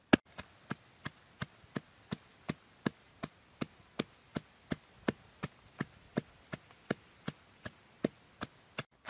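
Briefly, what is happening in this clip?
Wooden pestle pounding red chillies, garlic and palm sugar in a wooden mortar.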